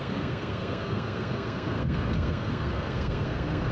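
New York City subway train running on the rails: a steady low rumble, with a loud clunk about two seconds in after which the rumble grows louder. A faint rising motor whine begins near the end.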